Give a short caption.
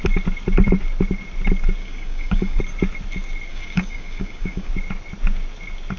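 Mountain bike rolling over a bumpy grass-and-dirt singletrack: frequent irregular knocks and rattles over a steady low rumble, with a faint steady high tone throughout.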